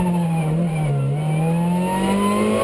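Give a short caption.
Rally car engine heard from inside the cabin: idling steadily at the stage start.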